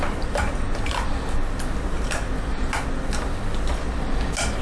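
Metal spoon clicking and scraping against a ceramic plate while stirring a thick, wet sauce, in irregular strokes about every half second to second, the loudest near the end. A steady low hum runs underneath.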